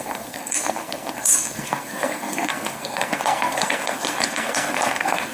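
Dog eating dry food from a stainless steel bowl: irregular crunching and small clicks of the food and muzzle against the metal, the sharpest click about a second in.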